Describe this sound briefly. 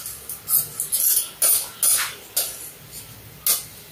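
Large tailor's shears snipping through blouse fabric.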